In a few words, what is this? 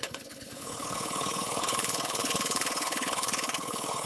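machine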